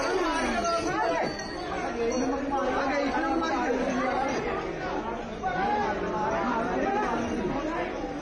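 Several people talking and shouting over one another, a loud and excited jumble of voices with no single speaker standing out.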